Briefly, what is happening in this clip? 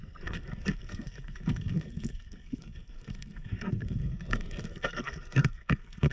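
Underwater audio of spearfishing in a rock hole.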